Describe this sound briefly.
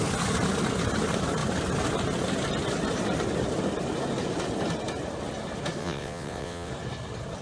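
English Electric Class 50 diesel locomotive pulling away under full power.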